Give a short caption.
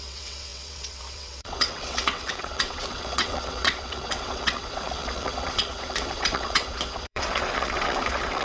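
Spicy braising liquid for hairtail simmering in a stainless steel pan: steady bubbling with many small pops and crackles.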